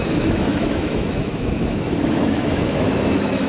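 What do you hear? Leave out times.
A Deutsche Bahn ICE train rolls slowly past, its wheels rumbling steadily on the track.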